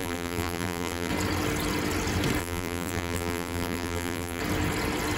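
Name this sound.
turtle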